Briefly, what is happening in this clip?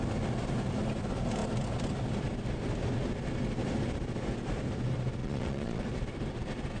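Steady road and engine rumble inside a moving vehicle's cabin.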